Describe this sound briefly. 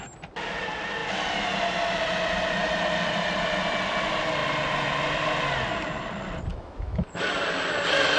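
Cordless drill-driver running screws into a wooden window trim board on a log wall.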